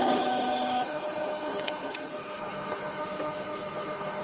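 Steady electrical hum and whine from a standing Centovalli Railway electric train's equipment. A pitched tone sounds over it until about a second in, and a few faint clicks follow.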